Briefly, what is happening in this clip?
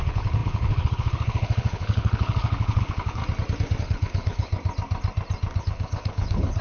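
Royal Enfield Classic 350's single-cylinder engine running at low revs as the bike is ridden slowly through deep mud, with a steady beat of firing pulses.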